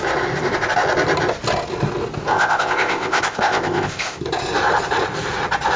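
Black Sharpie felt-tip markers drawing small circles on paper: faint, intermittent strokes of the marker tips on the sheet.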